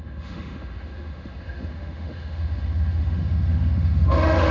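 Diesel locomotive of a CSX maintenance-of-way rail train approaching, its low engine rumble growing louder, then its air horn starts a loud blast about four seconds in.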